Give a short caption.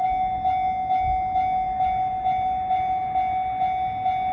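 Japanese level-crossing alarm ringing steadily in its repeating 'kan-kan' pattern while the warning lights flash.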